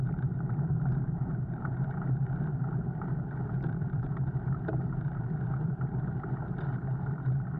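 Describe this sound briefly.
Steady rolling and rushing noise of a fat bike being ridden, with a constant low hum and no let-up.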